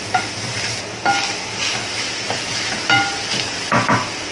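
Wooden spatula stirring and scraping grated fresh coconut and jaggery around a pan over low heat, over a soft sizzle as the jaggery melts into the coconut. A few sharper scrapes stand out, the loudest near the end.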